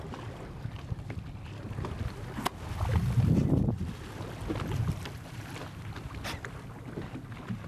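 Steady low hum of a boat on open water, with wind buffeting the microphone and small splashes. A louder rush of noise comes about three seconds in and lasts under a second.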